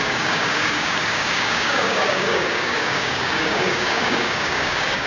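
O-gauge three-rail model freight train rolling past close by, a steady rumble and clatter of wheels on the track, with people talking in the background.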